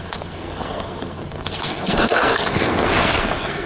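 Close handling noise: jacket fabric rustling with a few light clicks and knocks, busier from about halfway through.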